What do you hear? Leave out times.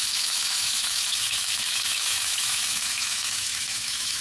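Food frying and sizzling in a pan, with a steady hiss, and a utensil stirring it that knocks against the pan a few times: a cluster of knocks early on.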